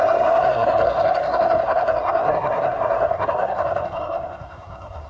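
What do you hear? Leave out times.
G-scale model locomotives running on garden track: a steady whirr of electric motor and gearing with wheels running on the rails. The Bachmann Climax is loud as it passes close.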